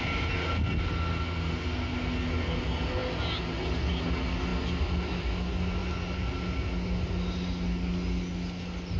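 Train running past with a steady low drone.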